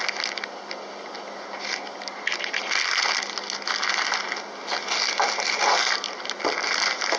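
Clear plastic specimen bags crinkling and rustling as they are handled, in irregular bursts, loudest about two and a half seconds in.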